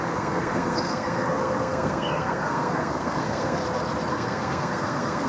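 Steady low outdoor background noise. A few faint, short, high bird chirps fall in pitch over it: two close together about a second in, another about two seconds in, and one near the end.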